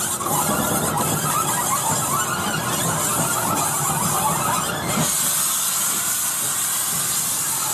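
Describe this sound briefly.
LMS Black Five 4-6-0 steam locomotive No. 44871 moving off slowly on curved track, its wheel flanges squealing against the rails.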